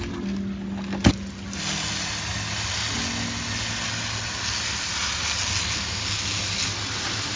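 Hand-pump pressure garden sprayer misting water onto plant leaves: a click, then a steady hiss of fine spray starting about two seconds in.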